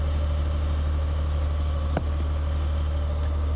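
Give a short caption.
Boat engine idling with a steady, loud low hum.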